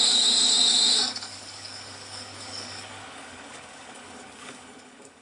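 Metal lathe running at full power with a parting-off tool cutting into a thick steel bar, a loud high-pitched whine over a low hum. The cut stops suddenly about a second in; the machine then runs on briefly and winds down, with a few light clicks near the end.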